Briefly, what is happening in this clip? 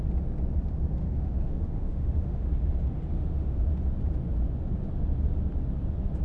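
Steady cabin noise inside an Embraer E-190 on approach: the drone of its twin CF34 turbofan engines and the rush of air over the fuselage, heaviest in the deep low end.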